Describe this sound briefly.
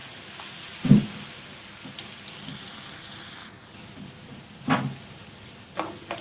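Chopped onions, garlic and green chillies sizzling in hot oil in a kadhai as they are fried toward golden brown. A wooden spatula stirs and knocks against the pan several times.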